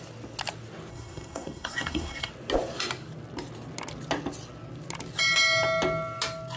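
A metal spoon stirring and scraping spiced masala paste frying in a stainless steel pan, in short repeated strokes with a faint sizzle. A little after halfway the spoon strikes the pan and it rings for about a second.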